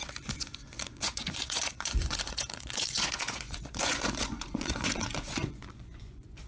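A foil trading-card pack wrapper being crinkled and torn open by hand, with the loudest rips about two and a half and three and a half seconds in; the crackling dies down about five and a half seconds in as the cards come out.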